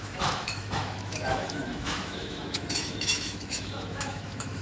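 Metal spoons clinking against ceramic plates as people eat rice, a string of sharp clinks at irregular intervals.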